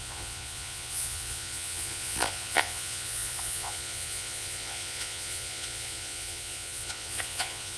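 Grated coconut sizzling faintly in a hot nonstick frying pan, over a steady low hum, with a few short clicks and taps as sugar and salt are shaken in from a paper packet.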